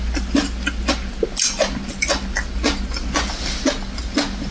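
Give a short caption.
Close-up chewing of crisp shredded green papaya salad.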